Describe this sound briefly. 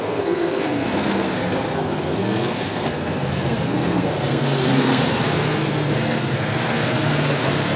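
Several dirt-track modified race cars' engines racing around the track, their pitch rising and falling as the cars go through the turns.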